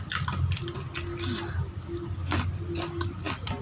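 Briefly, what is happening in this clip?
Close-up chewing and wet mouth sounds of someone eating rice, dal and vegetable curries by hand, with frequent sharp clicks and light scraping of fingers mixing food on a steel plate.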